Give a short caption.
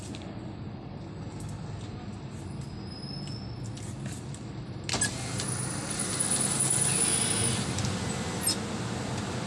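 Steady low rumble of vehicle and ship engines in a ferry's enclosed steel car deck.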